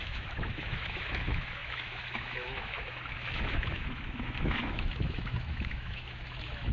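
Wind buffeting the microphone over the wash of seawater, with irregular low thumps and a steady low hum underneath.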